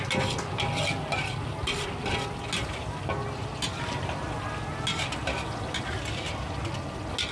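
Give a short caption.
Long metal spatula scraping and clanking irregularly against a large aluminium wok while scooping out a stir-fry, over a steady frying sizzle.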